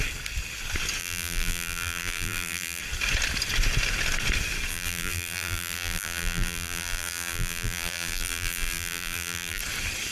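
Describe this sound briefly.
Mountain bike riding fast down a dirt and gravel trail, heard from a rider-mounted GoPro Hero 3+ Black: steady wind rumble on the microphone and tyre noise over the dirt, with frequent sharp knocks and rattles from the bike over bumps.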